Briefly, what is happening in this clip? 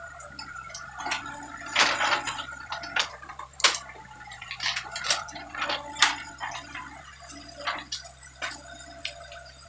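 Distant Hitachi hydraulic excavator's diesel engine running with a steady low drone and faint whine, while irregular sharp cracks and clicks come through as it works through brush and trees.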